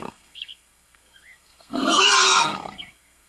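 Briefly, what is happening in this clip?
A series of animal calls.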